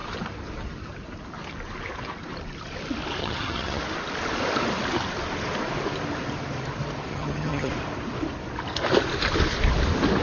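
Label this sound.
waves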